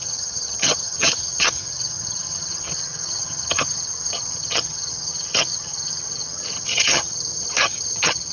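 About ten short, sharp crackles and rips as the outer plastic bag of a bag-type archery target is cut and torn open by hand with a small knife. Under them runs a steady, high-pitched chorus of insects.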